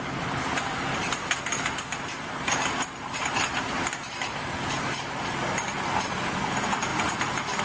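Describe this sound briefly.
Glass bottles clinking and rattling against each other as an ultrasonic bottle washing machine's rotary infeed turntable crowds them along, a dense, irregular clatter over the machine's steady low hum.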